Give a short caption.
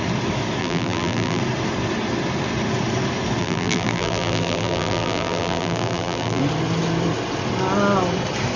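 Chicken breasts sizzling steadily in a hot cast iron skillet.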